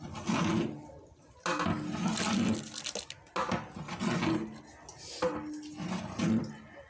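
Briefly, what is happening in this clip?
A metal ladle scraping and knocking against a large aluminium cooking pot while stirring and lifting runny khichuri, with the thick mixture sloshing.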